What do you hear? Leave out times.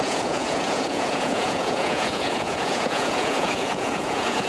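Steam train running, heard from just behind the locomotive: a steady rumble and clatter from the wheels and train.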